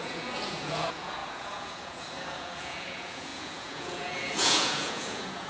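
Indistinct background voices in a large showroom hall, with a short rush of hiss about three-quarters of the way through.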